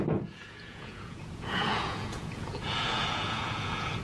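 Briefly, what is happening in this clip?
Close-up eating sounds of pizza being chewed: small wet clicks and smacks of the mouth.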